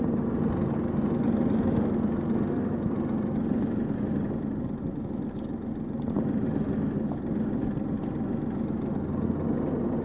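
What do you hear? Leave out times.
A boat's engine running steadily, heard from on board.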